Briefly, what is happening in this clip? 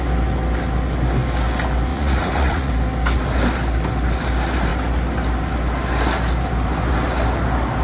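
Soil-mixing rig's diesel engine and hydraulics running steadily under load as its mixing tool works down into a slurry-filled trench: a deep constant drone with a steady hum above it and scattered short knocks.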